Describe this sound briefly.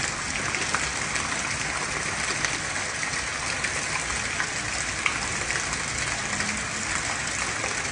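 Heavy rain falling steadily onto a flooded street, a dense hiss of drops splashing into standing water.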